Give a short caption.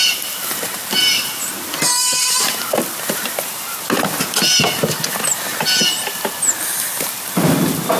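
Goats, among them young kids, bleating a few times.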